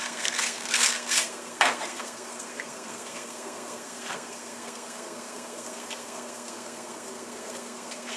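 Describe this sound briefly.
Ginger and herbs frying in olive oil in a skillet on the stove: a steady sizzling hiss.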